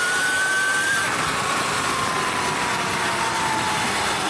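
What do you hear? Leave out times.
Electric dirt bike's motor whining, its pitch rising and falling with the throttle, over a steady rush of wind and tyre noise.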